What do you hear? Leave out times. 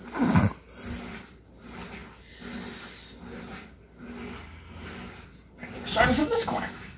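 Fabric rustling as a large piece of cloth is lifted off the sewing table and rearranged.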